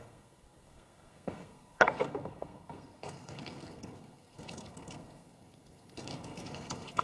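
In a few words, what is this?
water tap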